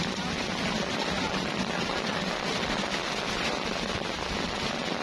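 Heavy rain pouring steadily, a dense, even hiss of countless drops.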